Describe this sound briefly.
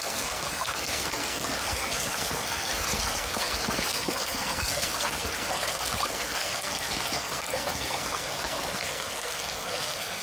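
Water running along a levada, a narrow irrigation channel: a steady rushing and trickling flow.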